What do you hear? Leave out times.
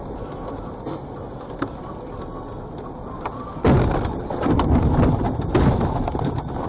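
Steady road and engine rumble from inside a moving vehicle on a snowy road.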